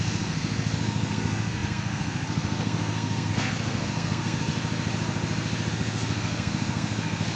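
An engine idling steadily with an even low pulse, with one sharp knock about three seconds in.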